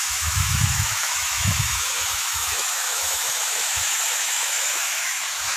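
Steady hiss of falling water from a waterfall, with a few low thumps near the start.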